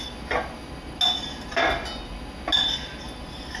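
Metal spoon clinking against a stainless steel saucepan while scooping up simple syrup: about four light clinks, the loudest a little under halfway through.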